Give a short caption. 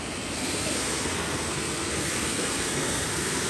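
Steady rushing noise of river water flowing over a shallow, rocky bed, mixed with wind buffeting the microphone.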